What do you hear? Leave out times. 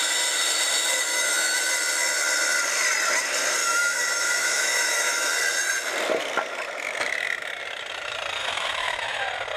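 Corded circular saw running at speed and cutting through a wooden board, a loud steady whine over the rasp of the blade in the wood.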